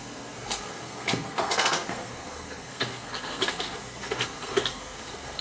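Typing on a computer keyboard: short single key clicks at an uneven pace, sometimes two or three in quick succession, stopping about a second before the end.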